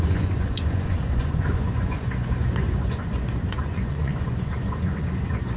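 Light rain heard from indoors through window glass: a faint steady hiss with a few scattered drips ticking.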